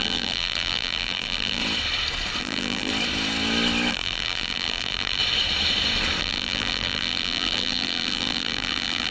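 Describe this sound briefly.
Dirt bike engine ridden along a trail.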